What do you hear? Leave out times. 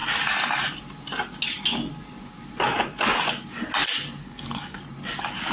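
Irregular plastic clicks and knocks as trimmer heads, guide combs and the trimmer body of a Kemei KM-600 grooming kit are handled and set into its plastic stand.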